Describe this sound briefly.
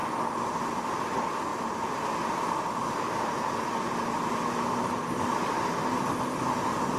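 Yamaha YZF600R Thundercat's inline-four engine holding a steady highway cruise under a constant rush of wind.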